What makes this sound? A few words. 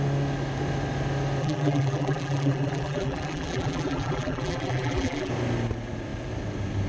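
motorcycle engine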